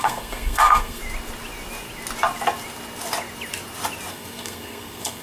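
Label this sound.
recoil starter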